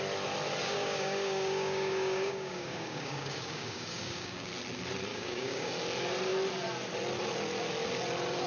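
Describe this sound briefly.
Engines of several compact demolition derby cars revving hard, their pitch rising and falling as the cars push against each other in the mud.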